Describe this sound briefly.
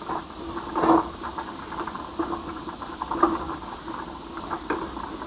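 A pot of potatoes boiling hard on an electric hotplate: a steady bubbling full of small irregular pops and patter. A few louder knocks of a utensil against the enamel pot.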